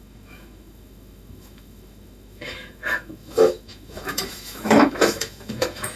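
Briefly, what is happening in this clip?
A woman's breathy sighs and gasps.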